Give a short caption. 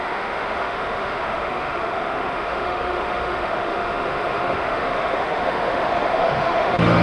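Small garden tractor's engine running steadily as it pushes snow with a front blade, slowly getting louder as it approaches.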